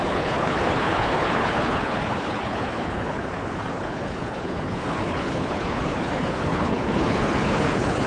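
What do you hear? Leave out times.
Ocean surf breaking and washing over a rocky shoreline: a steady rushing wash that swells louder as each wave surges in, several times over.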